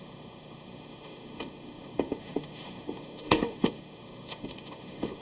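Scattered light clicks and taps of plastic parts as the toothed drive belt is worked into a Sharp AL copier's scanner carriage by hand, the loudest about three seconds in, over a steady low hum.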